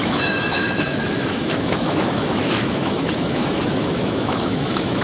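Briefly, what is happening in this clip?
Wind and rough sea rushing steadily around a boat at sea.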